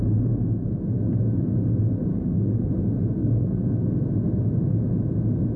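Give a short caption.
Boeing 737-500 cabin noise in descent, heard from a window seat over the wing: a steady roar of airflow and the CFM56-3 engines, with a deep rumble.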